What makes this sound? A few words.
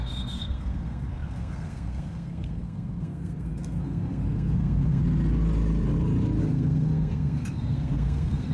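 rumble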